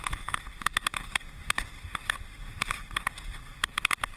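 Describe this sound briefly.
Mountain bike rattling and knocking over a rough dirt track, with dense irregular clatter from the bike and the camera on it over a low rumble of wind on the microphone.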